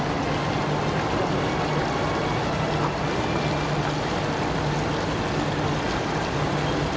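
Small fountain jets splashing into an ornamental pond: a steady rush of falling water, with a low steady hum underneath.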